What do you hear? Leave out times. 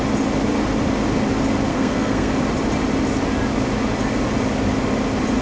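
Steady low hum of a vehicle's engine heard from inside the cabin as it idles and crawls at walking pace, with no change in pitch.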